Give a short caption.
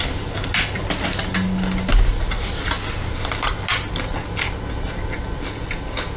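Raw broccoli being chewed: irregular crisp crunches and clicks, hard enough to take a lot of effort.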